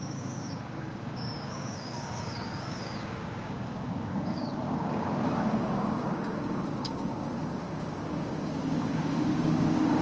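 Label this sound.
monkey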